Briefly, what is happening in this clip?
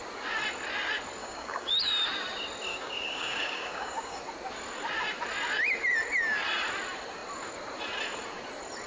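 Several birds calling and singing: scattered chirps, short whistles and falling notes, ending in a fast, loud run of repeated calls.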